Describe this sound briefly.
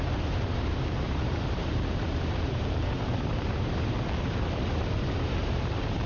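Luscombe light airplane in flight, heard from a camera mounted on its wing: a steady drone of engine and rushing air, unchanging throughout.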